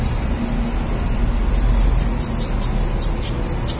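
Small stencil brush dabbing and scrubbing paint onto EVA foam: a quick, even run of faint scratchy ticks, about six a second, over a low steady hum.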